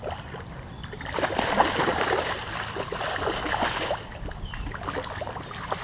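A hooked carp thrashing at the surface in shallow water. A burst of heavy splashing starts about a second in and lasts about three seconds, then smaller splashes follow and flare up again near the end.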